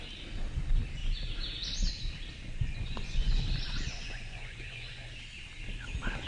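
A songbird sings high phrases of quick stepped notes over the low bumps and rustle of a handheld camera carried by someone walking through forest leaf litter.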